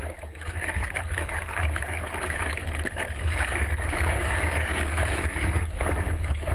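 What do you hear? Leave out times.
Seawater rushing and splashing over a surfboard as it is paddled and ridden on a wave, heard through a GoPro mounted on the board's nose, with a heavy low rumble of water against the camera housing.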